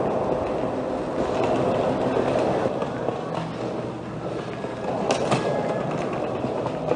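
Cabin noise in a Boeing 737-700 airliner: a steady rumbling and rattling, with one sharp click about five seconds in.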